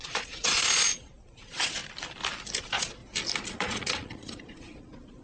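Metal jewellery (rings, a gold watch and chains) clinking and clicking as it is set down piece by piece on a hard counter, a string of light sharp clicks over a couple of seconds. It follows a brief loud rushing noise about a second in.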